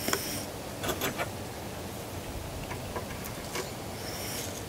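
A handful of faint, light clicks and taps from a plastic seasoning shaker and a wire drumstick rack being handled, over a low background hiss.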